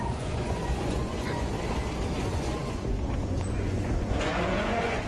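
Steady low rumble of a vehicle in motion, heard from inside, with a brief swell of hissing about four seconds in.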